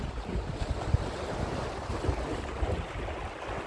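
Small sea waves washing and lapping against shoreline rocks, a steady wash, with some wind rumbling on the microphone.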